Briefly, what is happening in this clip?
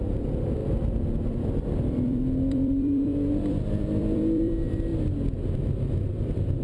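Porsche 911 Carrera S flat-six engine under load, heard from inside the cabin at track speed over steady road and wind noise.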